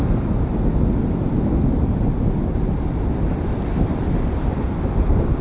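Ocean waves washing onto the shore, a steady rushing rumble, with wind buffeting the microphone.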